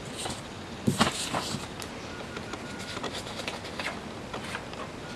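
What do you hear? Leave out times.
Paper index cards being handled and swapped: a few short rustles and clicks.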